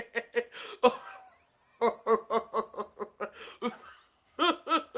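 A person laughing in three runs of quick, rhythmic 'ha-ha' pulses, about six a second, with short pauses between the runs.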